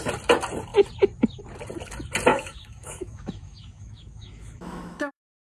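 A puppy splashing and pawing in a stainless-steel bowl of water, a string of sharp splashes and slaps over the first three seconds, with faint high chirps after them. The sound cuts off about five seconds in.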